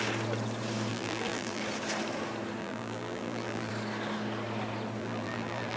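Alpine racing skis carving a giant slalom turn on firm snow: a loud hissing scrape of the ski edges as the racer passes close, fading within about a second as the skier moves off down the slope. A faint steady low hum runs underneath.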